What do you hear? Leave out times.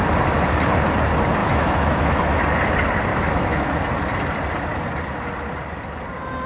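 Pair of Class 47 diesel locomotives with their Sulzer twelve-cylinder engines running, a steady low rumble.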